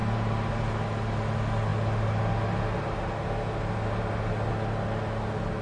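Volvo L60E wheel loader's six-cylinder diesel engine running steadily under load as the loader reverses up a maize silage clamp to compact it, the sound easing slightly as it climbs away.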